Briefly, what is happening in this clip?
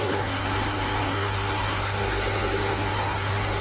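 Diesel injection pump test bench running steadily, driving a Bosch injection pump that sprays test oil into the graduated measuring glasses while the pump's delivery is being set.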